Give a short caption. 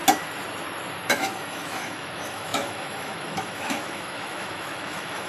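Metal spatula tapping and scraping against a dosa tawa as a dosa is rolled up and lifted off: about nine short sharp clicks.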